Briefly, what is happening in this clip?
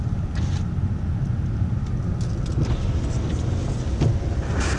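Steady low rumble inside a pickup truck's cab with the engine running, with a few short bursts of hiss over it.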